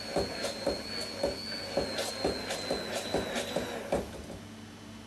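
Stick blender running in a stainless-steel jug, emulsifying mayonnaise: a steady high whine with repeated knocks about twice a second as the blender head strikes the jug. The motor cuts off about four seconds in, followed by one last knock.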